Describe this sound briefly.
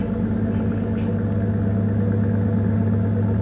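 Small bunker tanker's engine running steadily under way, heard aboard.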